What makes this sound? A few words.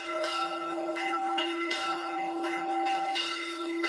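church bell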